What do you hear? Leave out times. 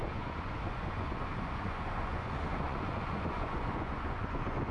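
Steady road and traffic noise heard from a moving vehicle.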